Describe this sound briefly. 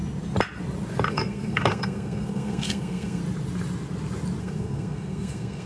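Broken truck drive-shaft parts, the sheared splined stub and its steel yoke, knocked against each other and the concrete floor.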